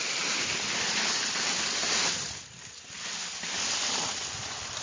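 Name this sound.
charcoal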